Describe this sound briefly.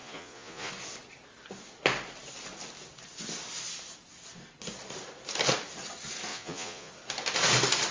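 Cardboard box being torn open by hand, with flaps and tape ripping and crumpled brown kraft packing paper rustling in irregular bursts.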